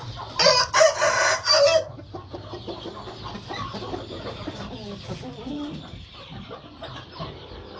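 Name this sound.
rooster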